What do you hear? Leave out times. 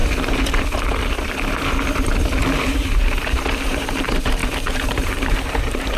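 YT Jeffsy full-suspension mountain bike clattering and rattling over rocky singletrack, tyres crunching on gravel and rock, with a steady low rumble of wind on the helmet camera's microphone.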